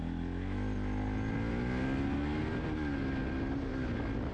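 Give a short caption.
Bajaj Pulsar NS200's single-cylinder engine pulling under load on an uphill road.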